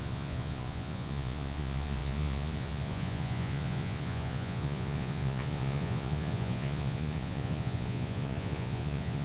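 Steady low rumble under an even hiss, with no distinct sound event standing out.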